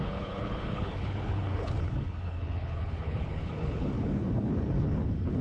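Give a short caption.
Yamaha Tracer 900's three-cylinder engine running at low road speed.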